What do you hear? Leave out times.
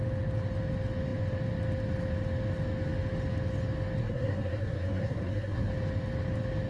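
Cabin noise of a Boeing 737 MAX 8 climbing after take-off, heard inside the cabin over the wing: the CFM LEAP-1B engines and rushing air make a steady deep rumble, with a constant hum-like tone above it.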